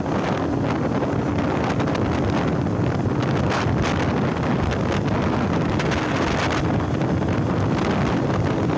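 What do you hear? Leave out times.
Motorcycle being ridden on a road: loud wind rush over the microphone.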